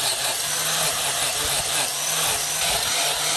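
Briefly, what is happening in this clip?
A cordless drill bores through a knife's steel tang with a fast rattle.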